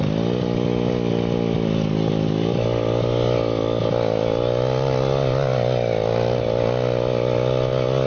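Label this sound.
motorcycle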